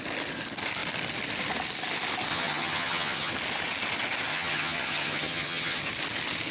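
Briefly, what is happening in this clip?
Butter and oil sizzling in a frying pan on a gas camp stove while a plastic zip-top bag of sliced mushrooms is tipped in, the bag crinkling and the mushrooms pattering into the pan.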